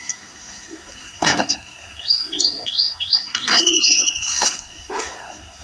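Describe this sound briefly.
Thin sawn wooden slats clattering as they are tossed onto a pile of offcuts: four sharp knocks spread unevenly, the first the loudest. A small bird calls in between with quick runs of short falling chirps.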